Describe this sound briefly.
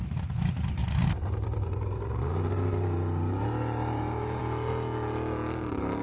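Engine of a red modified Jeep off-road race car revving hard on a dirt and gravel course, its pitch climbing in steps through the gears.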